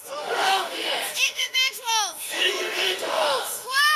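A crowd of protesters chanting, with a woman close by shouting the chant at the top of her voice, loud and repeated phrase after phrase.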